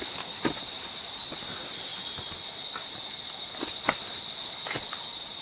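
Steady, high-pitched chorus of night insects in rainforest, such as crickets and katydids, with a few soft clicks scattered through it.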